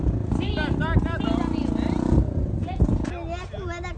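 An engine idling steadily under people's voices, its hum dropping away about two and a half seconds in.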